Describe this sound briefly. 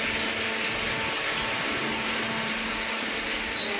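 Steady whirring drone of baling machinery running, with a constant low hum.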